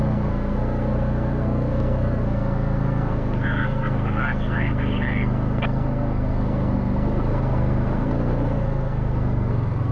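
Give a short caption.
Honda Rubicon ATV engine running at low trail speed, its pitch rising and falling gently as the throttle is worked.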